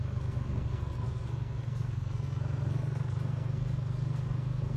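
Engine of a small open-sided passenger vehicle running steadily while riding along, heard from inside, with wind rushing past the open side.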